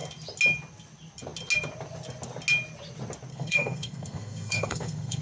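Hot exhaust of a Hero motorcycle ticking after a ride: sharp metallic clicks, each with a short ring, about once a second, with fainter ticks between. The clicks come from the catalytic converter's thin wire mesh as it heats and cools. The mechanic calls this 'kat kat' sound harmless, and says it stops on its own after some 30,000–40,000 km.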